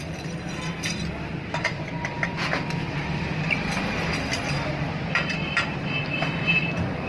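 Scattered light metallic clicks and clinks as a T-handle socket wrench is worked on the bolts holding the motor winding inside an opened fridge compressor, with a short metallic ring a little after five and a half seconds in. A steady low hum runs underneath.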